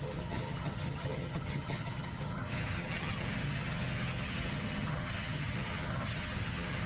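Drag-race pickup truck's engine idling at low speed with a loud, low rumble. From about three seconds in, its pitch rises and falls a little as the throttle is worked lightly.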